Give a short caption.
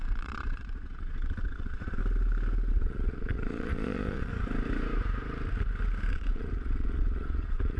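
Vintage enduro dirt bike's engine running hard, its pitch rising and falling again and again as the rider revs through the gears along a rough trail, heard from a camera mounted on the bike. The bike clatters over the bumps.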